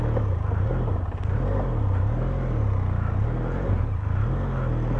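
Benelli TRK 502's parallel-twin engine running at low revs, its pitch rising and falling as the throttle is worked over a rocky trail.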